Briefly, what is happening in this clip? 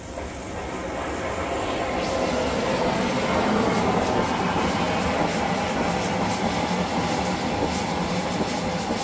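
Cochran vertical boiler being blown down: the blowdown valve is opened and boiler water and steam rush out of the discharge pipe in a loud, steady rush, clearing sediment from the bottom of the boiler.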